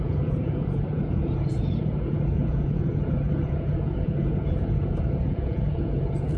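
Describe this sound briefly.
Jet airliner engines running, heard from inside the passenger cabin as a steady low hum, with the plane rolling along the ground.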